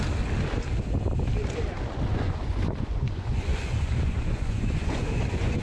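Wind rushing over the microphone of a camera riding on a mountain bike moving fast down a dirt trail, with the tyres rumbling over the dirt and a few short clatters from the bike.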